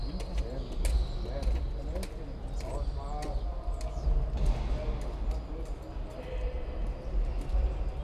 Maribor, Biotech school - morning sports
Maribor Biotech school, students practising in the morning, school yard ambience.
(SD702, DPA4060)